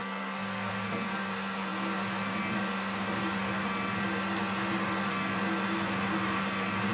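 Electric drive motor of an EV3 portable boring bar running steadily, turning the bar with the feed clutch engaged; a steady hum that grows slightly louder toward the end.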